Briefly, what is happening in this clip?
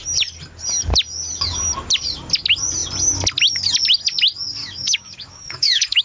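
Bar-winged prinia (ciblek) singing: a fast, near-continuous run of high, sharp downslurred notes with a few brief pauses. A few short knocks are heard among the notes.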